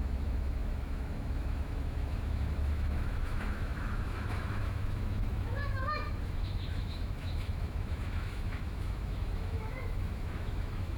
員山鄉永和村, Yilan County - Small village
Birds singing, Traffic Sound, Small village, At the roadside
Sony PCM D50+ Soundman OKM II
Yuanshan Township, Yilan County, Taiwan, 22 July 2014, 12:22